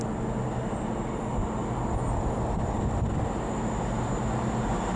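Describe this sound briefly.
A Class 66 diesel freight locomotive, with its two-stroke V12 engine, approaches and passes close by with a train of freight wagons.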